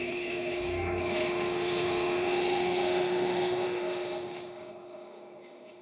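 Homemade 12-volt DC motor water pump running with a steady whine, muddy water spraying from its outlet pipe. The sound fades away about three and a half to four and a half seconds in.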